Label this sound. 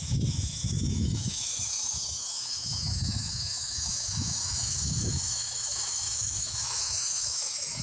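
steam leak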